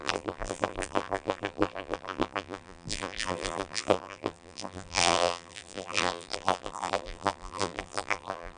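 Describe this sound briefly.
Close-miked crunching and chewing of a breaded fried chicken cutlet dipped in sauce: several loud crunchy bites at irregular intervals over continuous crackly chewing.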